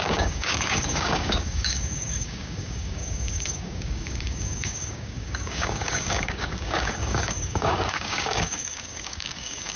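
Scattered light clicks and rustles of small fish being handled and threaded onto thin sticks over a woven bamboo tray. A high, pulsing chirp repeats about once a second behind them.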